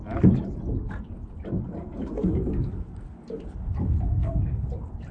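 Lake water lapping and splashing against the hull of a small boat, in irregular small splashes.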